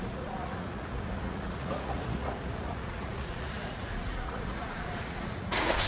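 A steady low vehicle rumble with faint, indistinct voices over it. Near the end a sudden loud rush of noise breaks in.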